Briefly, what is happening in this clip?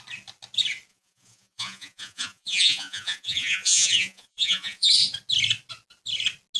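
A sheet of origami paper being folded by hand: a run of short, crisp rustles and crinkles as it is handled and creased, some louder than others, coming irregularly with brief pauses between.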